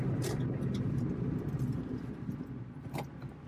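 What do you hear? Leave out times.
Steady low rumble of a car's engine and road noise heard inside the cabin as the car drives up to a motorway toll booth, with two sharp clicks.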